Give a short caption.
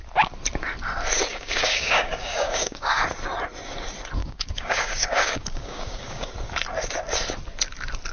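Close-miked biting and chewing of a chewy purple glutinous rice and jujube cake: repeated irregular bites and mouth sounds.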